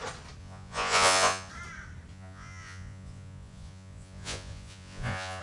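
Clatter and knocks of metal hand tools being picked up and handled, the loudest a little over half a second in and more near the end. Two faint short calls sound in between, about a second apart.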